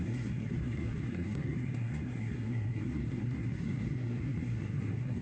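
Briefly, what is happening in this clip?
Cabin noise inside a Boeing 737 jet airliner in flight: the engines and rushing air make a steady low roar with a faint high whine running through it.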